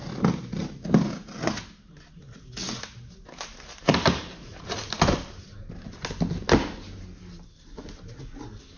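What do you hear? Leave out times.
Packing tape being ripped off a cardboard box in several sharp strips.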